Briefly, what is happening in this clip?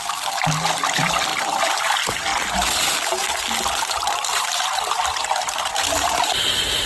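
Water poured from a plastic pot into an irrigation pump's suction hose to prime it, splashing and trickling.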